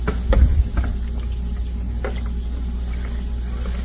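A spoon stirring a watery solution in a plastic bowl: a few light taps of the spoon against the bowl in the first second, then faint liquid swishing over a steady low hum.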